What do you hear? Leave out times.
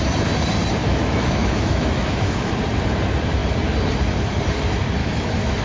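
Union Pacific manifest freight train rolling past, a steady noise of its wheels on the rails.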